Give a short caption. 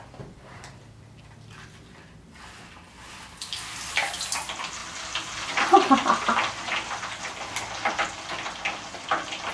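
Mr. Bubble Magic Bath Crackles, popping-candy-style granules, poured into bath water and dissolving with scattered crackles and pops.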